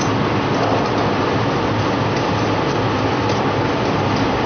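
A few faint clicks of metal kitchen tongs being handled over a steady low hiss.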